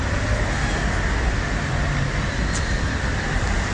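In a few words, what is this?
traffic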